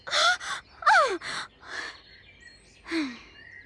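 A woman's voice making a series of short, breathy gasps and grunts of effort. A few of them are quick cries that fall sharply in pitch.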